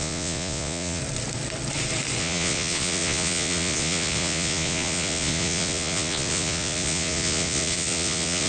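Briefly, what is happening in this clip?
Chicken sizzling as it cooks over charcoal.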